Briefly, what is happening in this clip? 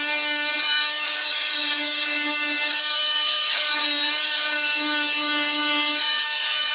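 Small electric sander running with a steady high-pitched motor whine while sanding the wood fibres off carved wood.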